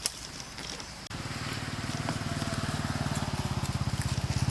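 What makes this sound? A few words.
engine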